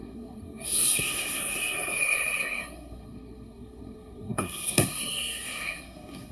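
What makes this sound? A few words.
cat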